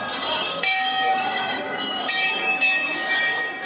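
Hanging brass temple bell rung over and over, a fresh strike about every half second, each one ringing on into the next.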